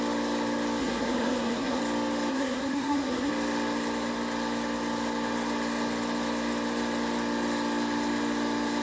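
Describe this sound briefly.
Air compressor running steadily with an even, multi-toned hum as it draws biogas out of an inner tube and pumps it into a propane tank.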